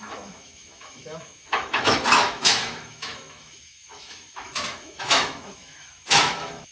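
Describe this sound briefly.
Sharp metal clanks and knocks, a handful of separate strikes spread out over the time, as steel suspension link bars are handled and fitted into frame brackets. A steady high-pitched tone runs underneath.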